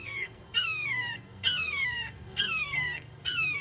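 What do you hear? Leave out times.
A large bird calling.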